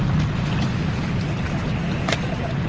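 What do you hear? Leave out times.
Pork carnitas frying in lard in a large metal cazo: a steady low rushing with scattered sharp pops.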